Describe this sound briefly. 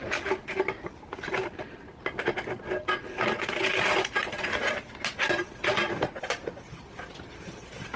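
Metal springform pan being fitted back together by hand: scattered clicks and clanks of the ring and base.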